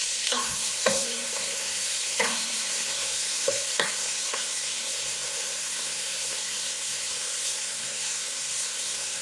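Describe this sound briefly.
Diced carrots, red bell pepper and red onion sizzling steadily as they sauté in a stainless steel pot.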